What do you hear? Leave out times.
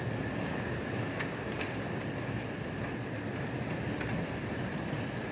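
Hailstorm: a steady roar of wind and falling rain and hail, with scattered sharp clicks of hailstones striking.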